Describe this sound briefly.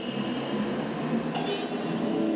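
Moving-head stage lights running, their fans whirring and their motors whining as the heads sweep.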